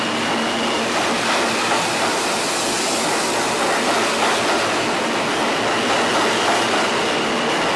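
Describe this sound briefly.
New York City subway R160 train running along the station track at speed: loud, steady rail noise of wheels on track with a faint steady whine.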